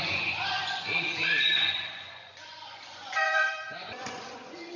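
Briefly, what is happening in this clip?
A basketball being dribbled on a concrete court amid voices in a large covered gym.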